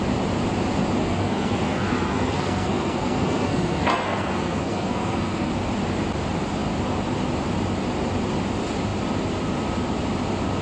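Steady factory noise of an automatic powder coating line: booth extraction fans and spray air running with a faint machine hum. A brief sharp sound cuts in about four seconds in.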